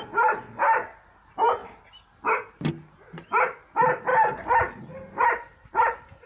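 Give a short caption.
Wolf yelping.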